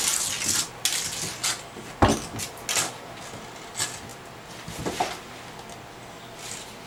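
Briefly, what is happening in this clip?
A kitten's plastic toy spring clattering and skittering on an empty bathtub, with the kitten's paws scrabbling on the tub.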